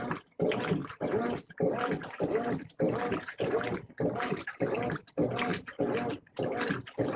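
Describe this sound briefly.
Brastemp 15 kg top-load washing machine agitating a queen-size bedspread in water: rhythmic sloshing and churning in quick, short, regular strokes, each broken by a brief pause.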